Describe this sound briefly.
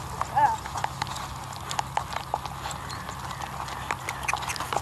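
Hoofbeats of a ridden horse on grass turf.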